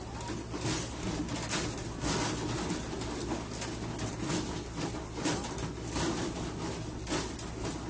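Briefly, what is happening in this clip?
Steady low engine drone, with frequent sharp knocks and thumps over it.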